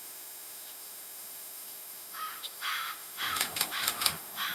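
Crows cawing, a series of harsh calls starting about two seconds in. A quick run of camera shutter clicks comes in from about three and a half seconds.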